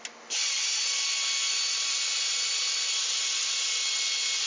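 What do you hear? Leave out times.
Hand-held electric power tool running with a steady high whine as it spins out bolts on a truck's gearbox.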